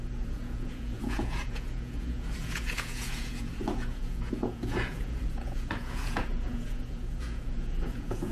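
Hands handling a paper-cased C6-5 model rocket motor and a cardboard rocket tube on a workbench: light rubbing and scraping with a handful of small knocks, over a steady low hum.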